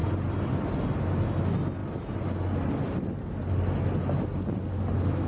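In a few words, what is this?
construction machinery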